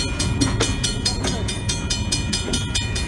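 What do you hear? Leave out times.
Freight cars rolling past over a grade crossing, wheels rumbling and clattering on the rails.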